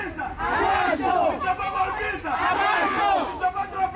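A crowd of protesters shouting a slogan together, with a loud shouted phrase about every two seconds.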